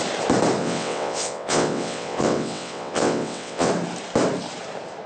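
Rifle gunfire from a firing line: about seven loud, sharp shots at uneven intervals, each followed by a short echo, with fainter shots in between.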